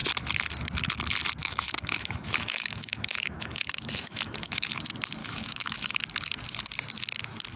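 Crinkly wrapper or packaging being handled and rummaged through: a continuous crackling rustle with many small sharp clicks.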